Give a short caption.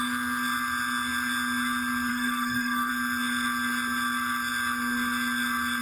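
Electric motor and propeller of an RC motor glider running at a steady high throttle, heard from a camera on the fuselage: a constant, unwavering whine with many overtones.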